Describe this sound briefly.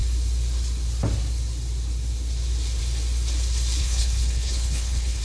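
Minced onion and garlic sizzling in melted butter in a frying pan.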